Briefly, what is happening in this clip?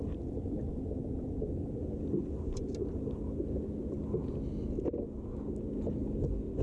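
Wind rumbling and buffeting on the microphone, over a steady low hum. A few light clicks from the hook, bait and rod being handled.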